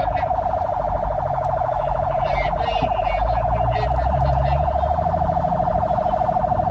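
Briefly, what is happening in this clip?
Fire engine's siren heard from inside the cab, holding a steady pitch with a fast pulse, over the truck's engine droning low and rising and falling several times as it drives.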